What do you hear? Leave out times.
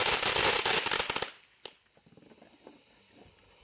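Ground firework fountain burning.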